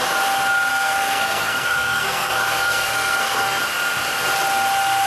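Greenote GSC50 cordless cyclonic stick vacuum running steadily with its motorised floor brush on a tiled floor: a rush of air under a steady high motor whine.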